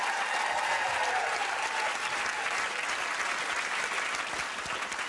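Studio audience applauding, with cheers and whoops over the clapping in the first couple of seconds.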